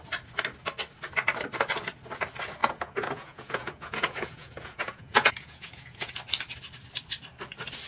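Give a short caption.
Plastic vacuum-head housing being handled and scrubbed in soapy water, with scattered knocks and scrapes.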